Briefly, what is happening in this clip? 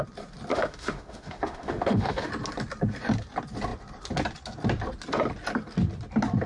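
Irregular knocks, clunks and rattles as a Lotus Esprit headlight pod and its rusted metal mechanism are handled and worked loose by hand.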